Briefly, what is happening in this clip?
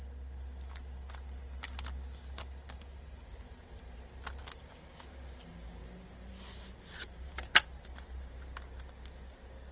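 Plastic Blu-ray case handled and turned over in the hands: scattered light clicks and rustles.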